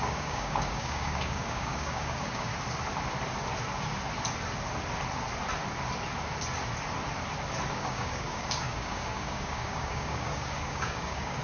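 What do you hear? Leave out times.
Steady rain-like hiss with scattered sharp clicks, like drops landing.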